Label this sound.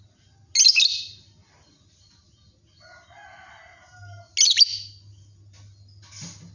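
lovebird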